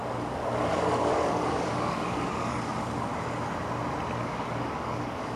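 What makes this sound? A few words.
road traffic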